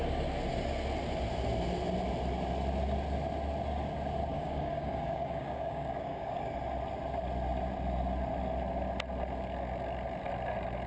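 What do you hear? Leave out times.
Steady rumble of city traffic and riding noise picked up by a bicycle-mounted GoPro Hero 2 while riding, with a low engine drone from vehicles nearby.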